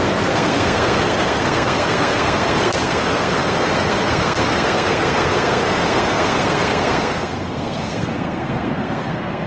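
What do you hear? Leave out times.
Ocean surf on a rocky shore.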